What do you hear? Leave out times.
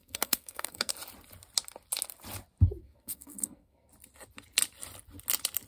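Homemade purple borax slime squished and kneaded by hand, giving off irregular clicks and pops as it is squeezed: clicky slime.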